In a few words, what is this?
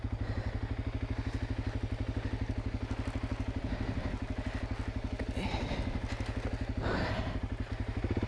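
motorcycle engine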